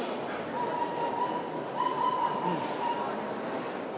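Dog-show hall din: many dogs barking and yipping over steady crowd chatter, with a level high whine held for about two and a half seconds in the middle.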